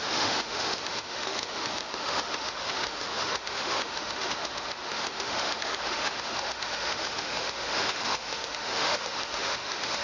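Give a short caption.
O scale model train running on two-rail track: the wheels click and rattle fast over the rail joints in a dense, crackling patter over a steady hiss.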